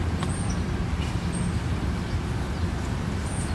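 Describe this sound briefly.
Steady low engine hum of traffic.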